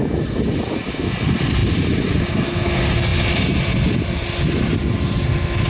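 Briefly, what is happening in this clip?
Airbus A320's two turbofan engines running at low taxi power: a steady whine over a low rumble.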